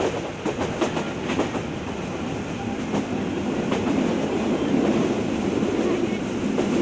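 Passenger train running along the track, heard from inside a carriage at the window. Wheels click over the rail joints a few times in the first half, then a steadier rumble follows.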